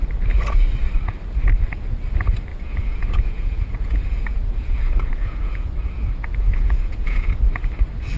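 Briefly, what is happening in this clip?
Wind rumbling on the microphone, with scattered clicks and scrapes of hands and boots on rock as a climber scrambles up a steep rocky gully.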